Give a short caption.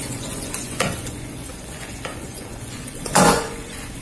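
Chicken stock poured from a metal pot through an aluminium colander in a steel sink.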